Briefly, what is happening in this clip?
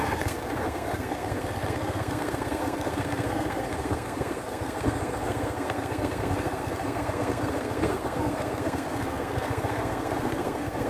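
Motorcycle engine running steadily while riding along.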